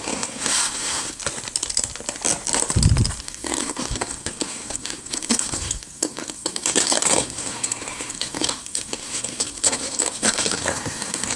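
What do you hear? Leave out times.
Duct tape being slit and ripped off a cardboard box: bursts of tearing and crinkling, with scratching of a blade on the cardboard and a few sharp taps.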